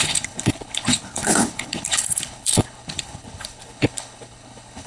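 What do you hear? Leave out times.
Scattered small clicks and taps of plastic controller parts and a circuit board being handled and eased apart on the work mat.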